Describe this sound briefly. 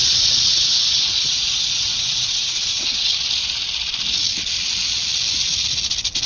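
A snake making a continuous high, hissy noise that swells and eases slowly without a break, with faint low rumbling underneath.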